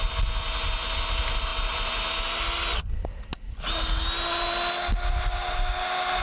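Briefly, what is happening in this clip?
Honey bees buzzing close to the microphone.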